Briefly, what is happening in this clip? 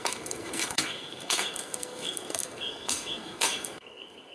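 Scythe swishing through tall grass in about half a dozen strokes.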